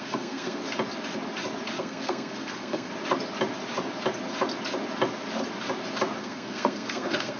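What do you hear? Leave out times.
Kitchen knife chopping a vegetable on a plastic cutting board.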